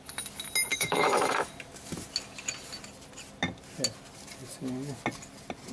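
Steel differential parts, the ring gear, carrier and bearing, being handled: a sharp click, then a short loud metallic scraping rattle about a second in, followed by scattered single clinks.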